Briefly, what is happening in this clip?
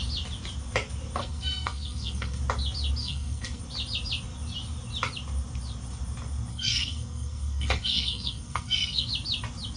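Young chicks, a couple of weeks old, peeping continuously in short, high, rapid cheeps. Scattered sharp taps come through over a low steady hum.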